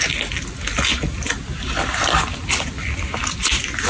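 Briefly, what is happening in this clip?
Slime being mixed and worked, giving off faint, irregular sticky pops and crackles.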